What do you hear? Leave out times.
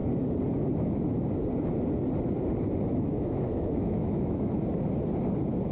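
Steady wind rush buffeting the microphone on a motorcycle travelling at about 100 km/h, with engine and road noise mixed in underneath.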